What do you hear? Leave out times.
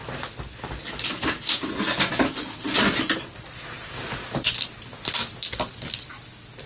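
Hands handling small craft items: a clear plastic compartment case of rhinestones, a glue pen and a bamboo skewer.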